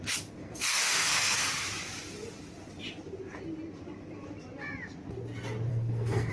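Grain thrown onto a corrugated tin roof: a sharp click, then a loud rattling scatter that fades over about a second and a half. Later come fainter sounds of pigeons flying in and landing, with cooing.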